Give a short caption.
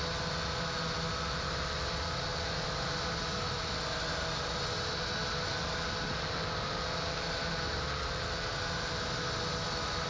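Vivitar 360 Sky View drone's electric motors and propellers whirring in flight, heard from the GoPro on board.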